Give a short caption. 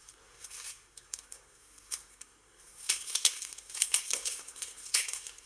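Dry, papery skin of a red onion crackling and tearing as it is peeled off by hand.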